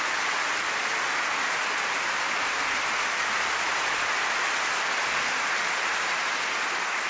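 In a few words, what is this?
applause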